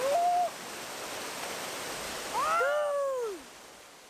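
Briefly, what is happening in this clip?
Mountain river rapids rushing steadily.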